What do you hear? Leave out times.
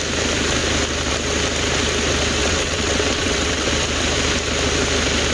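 A vehicle's engine running steadily at low speed, under a steady hiss of road and wind noise.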